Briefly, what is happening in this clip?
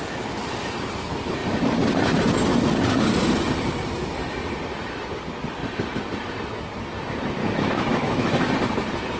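A train's coaches rushing past at speed.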